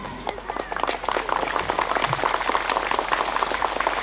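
Applause from an outdoor crowd: many separate hand claps, starting about half a second in and going on steadily.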